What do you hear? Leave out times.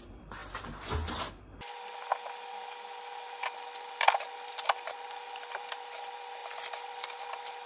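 Kitchen work at a counter: light clicks and knocks of utensils and dishes.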